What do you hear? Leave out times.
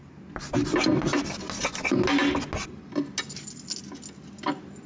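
Cloth rubbing over a glass tabletop as it is wiped.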